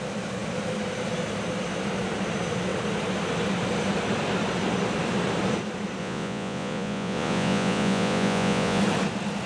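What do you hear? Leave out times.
SEPTA Silverliner IV electric multiple-unit train approaching and passing: a rumble of wheels on rail with a steady hum.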